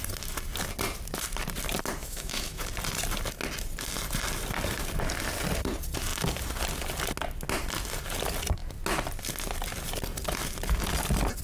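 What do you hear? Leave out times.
Soft gym chalk blocks crushed and crumbled in bare hands: a dense run of small crunches and crackles as the chalk breaks apart into powder.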